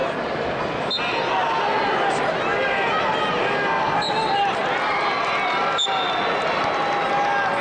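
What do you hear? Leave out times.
Crowd in a large arena: many voices shouting and talking over one another.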